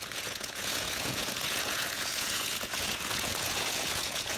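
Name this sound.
plastic wrapping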